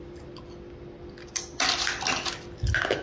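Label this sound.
candy crunching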